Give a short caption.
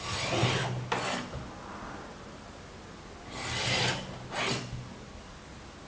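A cleaver cutting down through a sheet of floured dough onto a wooden board, with a wooden rolling pin slid across the dough between cuts.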